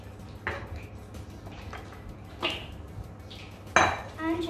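Kitchen bowls and utensils clattering on a worktop as ingredients are tipped from bowls into a plastic mixing bowl: several separate knocks and clinks, the loudest about three and a half seconds in.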